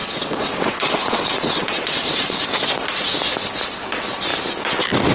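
Chalk writing on a blackboard: a rapid, irregular run of taps and short scratchy strokes.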